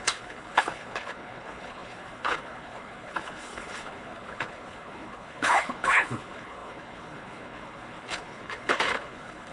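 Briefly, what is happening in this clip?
Hot Wheels die-cast cars in plastic blister cards being dropped into an open cardboard box.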